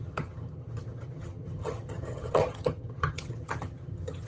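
Hands handling items and packaging: scattered small clicks and rustles, with one sharper knock about two and a half seconds in. A steady low hum of a ceiling fan runs underneath.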